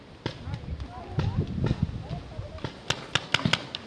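Paintball marker shots: a few scattered sharp pops, then a quick burst of about five near the end.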